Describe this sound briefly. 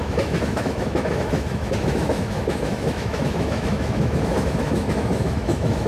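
Running noise of an LHB passenger coach at speed: a steady rumble with wheel-on-rail clatter.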